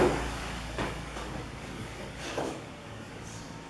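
Pine wood pieces and a clamp being handled on a workbench: one sharp wooden knock just after the start, a softer knock about a second later and a fainter one past the halfway mark, over a low steady hum that fades about halfway through.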